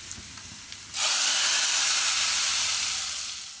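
Hot-oil tempering (tadka) of fried onion, garlic and dried red chillies poured into cooked daal: a sudden loud sizzle about a second in that slowly dies away.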